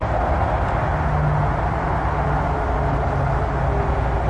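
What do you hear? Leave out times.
Steady low background rumble and hiss.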